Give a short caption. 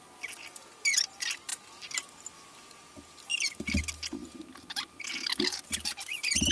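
Small clicks, ticks and squeaky scrapes of needle-nose pliers handling wires in a tube amp's metal chassis.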